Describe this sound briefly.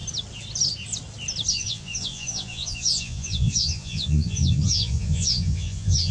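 Saffron finch chirping.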